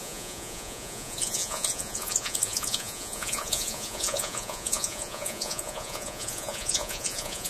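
Tamarind juice poured in a thin stream into a pot of spiced water, trickling and splashing irregularly from about a second in.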